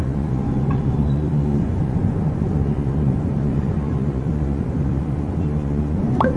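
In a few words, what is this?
background noise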